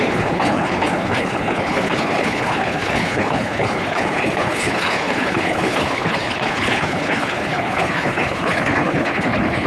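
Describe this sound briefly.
Loaded cement hopper wagons of a freight train rolling past close by: steady rumbling with a clickety-clack of wheels knocking over the rail joints.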